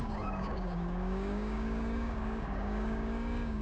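Drift car's engine running hard at high revs, heard from inside the cabin, with tyre squeal as the car slides. The engine pitch dips about half a second in, then climbs back and holds, wavering slightly.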